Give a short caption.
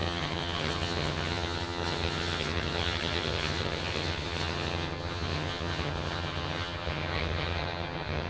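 Airbus A400M's four turboprop engines and eight-bladed propellers running as it flies low past: a steady high whine over a rumbling roar.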